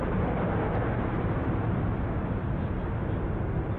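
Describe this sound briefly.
Airbus A380 jet engines on the landing rollout, a loud rushing roar fading steadily as the airliner slows on the runway.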